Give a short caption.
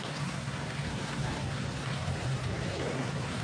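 Indoor rain-curtain water feature: many thin streams of water pouring from a ceiling ring and splashing down, a steady rain-like hiss with a low steady hum underneath.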